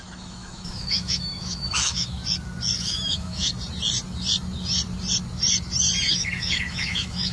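Red-vented bulbul nestlings begging for food: a fast run of short, high chirps, two or three a second, starting about a second in.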